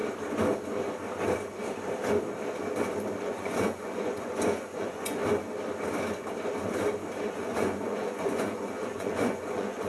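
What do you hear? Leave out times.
Bosch Logixx WAS32461 washing machine drum turning in one direction with a small load of wet shirts tumbling inside, with irregular light knocks and rubbing.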